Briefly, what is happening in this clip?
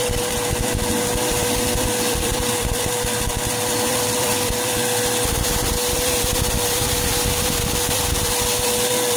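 Bagless upright vacuum cleaner running steadily with a constant motor whine over the rush of suction. It is pushed over carpet sucking up a pile of paper confetti and glitter, which crunches and rattles as it goes up.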